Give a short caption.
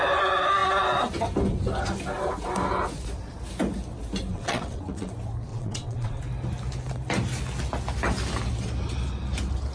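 Chickens clucking.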